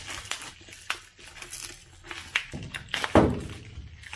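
Parts and packaging being handled: crinkling and rustling with scattered small clicks and knocks, and one heavier thud a little over three seconds in.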